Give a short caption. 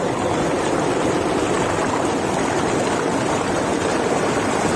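River water rushing hard between boulders through a small rapid, loud and steady, with the microphone close to the white water.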